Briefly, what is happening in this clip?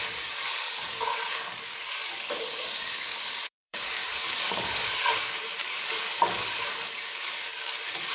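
Chicken strips with sliced cabbage, carrot and capsicum sizzling in a pot while a spatula stirs and tosses them, with a few sharp knocks of the spatula against the pot.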